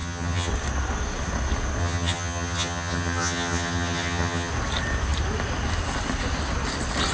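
Mantis shrimp shell being cracked and peeled by hand, a scatter of sharp clicks, then the meat sucked from it with a short hissing slurp near the end, over a steady low rumble.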